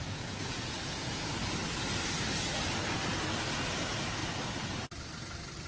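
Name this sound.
rain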